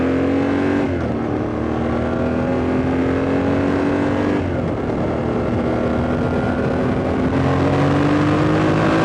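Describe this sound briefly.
Yamaha Ténéré 700's 689 cc parallel-twin engine accelerating through the gears.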